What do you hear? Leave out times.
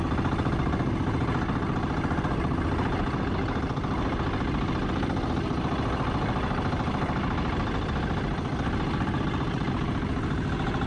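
Engine of a small motorized outrigger boat running under way, with the wash of its wake.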